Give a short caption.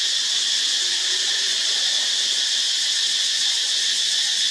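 Insect chorus making a constant high-pitched drone with no breaks.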